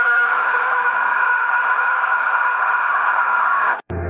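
A teenage boy's long, loud scream held at one steady pitch, cutting off suddenly at the end.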